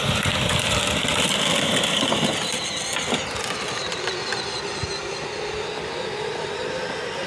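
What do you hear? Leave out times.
Battery-powered Power Wheels ride-on truck driving, a steady mechanical hum from its electric drive motors and gearboxes with its plastic wheels rolling on the road.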